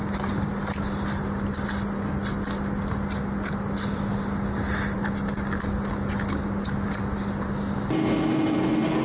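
Push-button switches on a homemade CNC remote pendant being pressed: about a dozen irregular single clicks. About seven and a half seconds in this gives way to a steady hum with several steady tones from the powered-up desktop CNC router.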